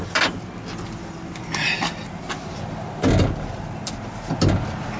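Sharp knocks and taps as a clip-in window seal piece is pushed and snapped into the frame of a 1985 Ford F-150's steel door. A small knock comes near the start, the loudest a little past three seconds in, and another about a second later.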